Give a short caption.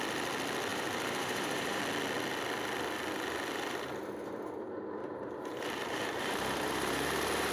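Embroidery sewing machine running steadily, stitching thread into fabric held in a hoop.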